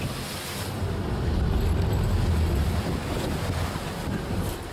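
Wind buffeting the microphone over the rush of waves against a moving boat's hull, with a heavy low rumble that swells about a second in.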